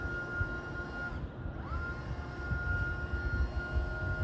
Soundscapes > Urban
electric leaf blower in quad
leaf-blower, electric, general-noise, background-noise